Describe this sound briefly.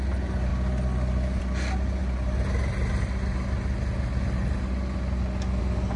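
Diesel engines of a JCB 3DX backhoe loader and a tractor running steadily while the backhoe digs and loads soil into the tractor trolley. The engine note changes a few times as the machine works, with a few sharp knocks.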